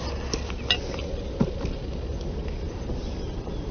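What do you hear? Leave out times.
Light clicks and knocks of a landing net and rod being handled as a crappie is netted at the side of a kayak, over a steady low rumble with a faint steady hum.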